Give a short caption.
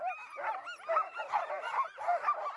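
A team of harnessed sled dogs barking, yipping and howling all at once in a dense, unbroken din: dogs held back at a race start, eager to run.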